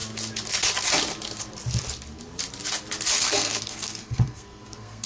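A plastic foil trading-card pack wrapper being crinkled and torn open by hand, in irregular bursts of crackling that are loudest a little over three seconds in.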